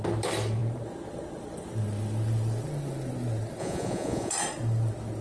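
Metal cookware clanking against an iron kadai, with two sharp knocks about half a second in and another near the end, over oil sizzling as it fries. A low hum comes and goes and steps in pitch.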